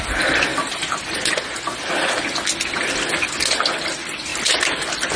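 Rainwater trickling through a rain gutter and downspout, with a few sharp drips. The gutter is flowing with runoff from the rain.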